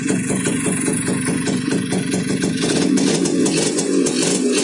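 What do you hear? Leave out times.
Kawasaki HD-III's air-cooled single-cylinder two-stroke engine, in standard bore, running steadily.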